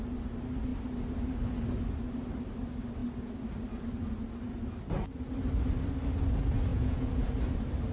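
A steady low rumble with a constant low hum running under it, and a single brief click about five seconds in.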